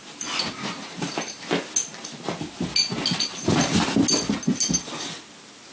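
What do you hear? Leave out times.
Two small dogs at rough play in a plush dog bed: a Boston terrier pawing and nudging a Chihuahua puppy, with irregular scuffling and rustling and small dog whimpers.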